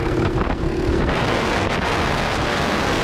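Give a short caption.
Small dirt bike engines running on a beach, the engine note rising and falling, with heavy wind buffeting the microphone. The wind rumble covers the engine for long stretches.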